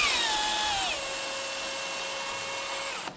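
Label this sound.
drill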